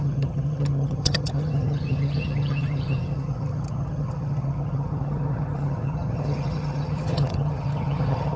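A motor running with a steady low hum; a few sharp clicks sound over it, the loudest about a second in.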